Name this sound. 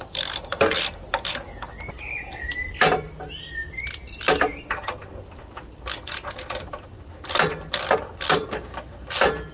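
ratchet wrench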